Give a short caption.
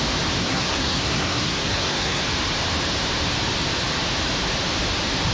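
Heavy downpour: a steady hiss of rain falling on pavement, trees and parked cars.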